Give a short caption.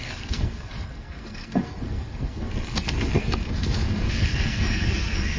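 Mountain bike riding along a leaf-covered dirt trail: a steady low rumble of wind on the microphone and tyres over the rough ground.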